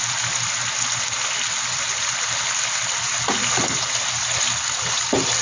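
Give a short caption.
Tuna chunks in coconut milk simmering in a nonstick frying pan: a steady sizzling hiss with a few sharp pops here and there.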